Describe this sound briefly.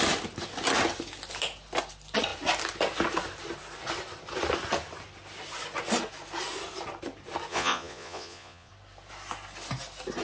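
Packaging being opened and handled: an irregular run of clicks, taps and rustles.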